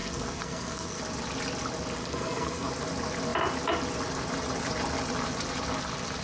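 Water poured into a pan of berbere lentil-and-lamb stew, which sizzles and bubbles steadily as it thins. Two short knocks sound about three and a half seconds in, and a wooden spoon stirs the stew near the end.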